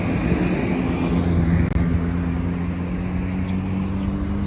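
Road traffic: a steady low vehicle engine hum with road noise, cut off for an instant about two seconds in.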